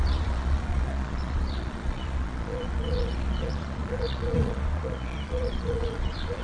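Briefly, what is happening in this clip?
Birds calling outdoors.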